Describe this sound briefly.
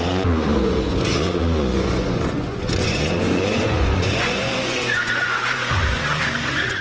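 VW Lupo's swapped-in 1.8-litre turbo four-cylinder engine revving up and down again and again while the front tyres spin in a burnout.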